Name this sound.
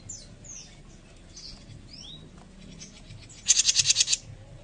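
songbird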